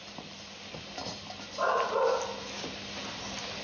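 A hand mixing flour and water in a stainless steel bowl: soft rubbing with faint light clicks. About two seconds in comes one brief, louder sound.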